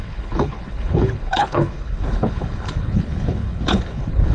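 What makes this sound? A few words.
footsteps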